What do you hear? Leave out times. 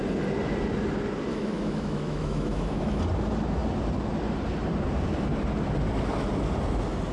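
Wind buffeting the microphone over the wash of sea waves, a steady rough noise throughout.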